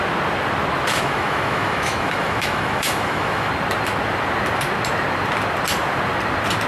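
Sharp light clicks of aluminium camp-chair poles snapping into the frame's hub as it is assembled: about half a dozen scattered clicks, the loudest about two and a half seconds in. Underneath is a steady rushing noise.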